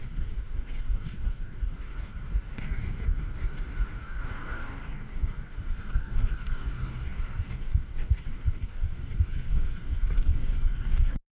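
Wind buffeting the handlebar camera's microphone, with the rumble of mountain-bike tyres rolling on tarmac; it cuts off suddenly near the end.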